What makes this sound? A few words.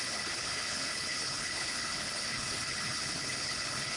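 pressure cooker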